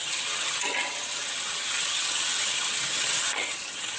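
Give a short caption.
Chicken pieces sizzling in oil and soy sauce in a wok, stirred with a metal spatula that scrapes and knocks against the pan a few times.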